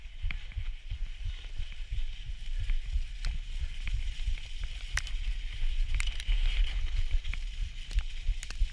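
Ride noise from a bicycle going over a rutted snow track: a steady low rumble of wind and jolting on the body-worn camera's microphone, with scattered sharp clicks and rattles from the bike.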